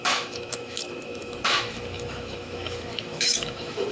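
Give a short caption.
Close-up eating of carbonara pasta: chewing with scattered sharp, wet mouth clicks and smacks, and a metal fork clinking against the plate.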